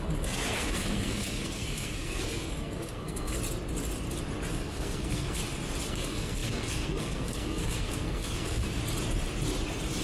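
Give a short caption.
Steady low rumble of a large, empty terminal hall, with light clicks and rattles throughout from someone walking with the camera.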